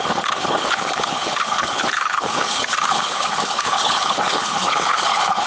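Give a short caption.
Steady rush of wind buffeting the microphone and water streaming past the hull of an Impala 28 sailing yacht heeled over under sail.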